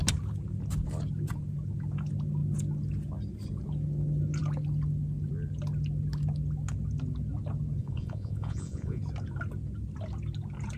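Water lapping and splashing against a fishing boat's hull, heard as many small irregular clicks and splashes over a steady low hum.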